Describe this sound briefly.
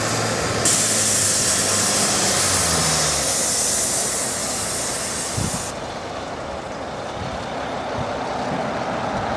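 Boeing 737-200's Pratt & Whitney JT8D jet engines on final approach.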